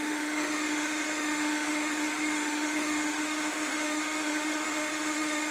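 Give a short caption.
Vitamix blender motor running loud, blending a thick green smoothie of spinach, bananas and ice. Its pitch shifts as the speed dial is turned.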